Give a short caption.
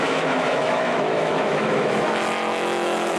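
A field of outlaw late model race cars with V8 engines running around a paved oval.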